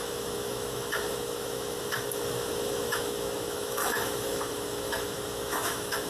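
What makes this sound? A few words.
ticking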